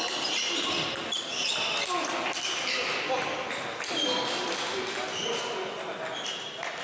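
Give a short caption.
Table tennis ball struck by paddles and bouncing on the table in rallies, a string of sharp clicks, over indistinct voices.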